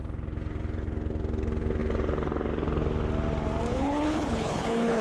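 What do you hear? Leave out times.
Ford Fiesta WRC rally car approaching flat out on a gravel stage, its engine note climbing in pitch as it nears.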